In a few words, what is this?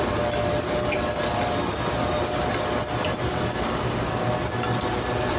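bird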